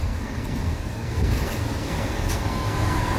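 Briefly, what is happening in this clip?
Cabin sound of a Higer electric minibus driving: a steady low road-and-body rumble with a faint motor whine that slowly rises and falls in pitch as the speed changes.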